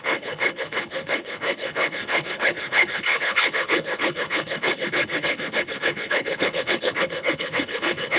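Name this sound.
wood rasp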